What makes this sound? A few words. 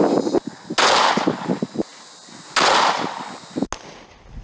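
pistol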